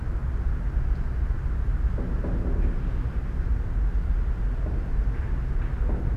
Punto Franco Nord, house, Trieste, Italy - metal doors
wind touching metal doors ... on the ground floor of abandoned house number 25 in old harbor of Trieste, seagulls and train from afar